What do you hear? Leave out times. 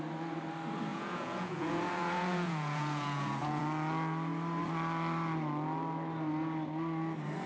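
Rally cars, among them Subaru Imprezas with their flat-four engines and a Mercedes-Benz CLK, driven hard one after another on a dirt track. The engines rev up and down, rising and falling in pitch, with some tire noise as the cars slide through the corners.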